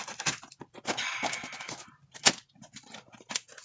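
Parcel wrapping being torn and crinkled open by hand, in irregular rustling bursts, with a sharp snap about two and a half seconds in as the loudest sound and another about a second later.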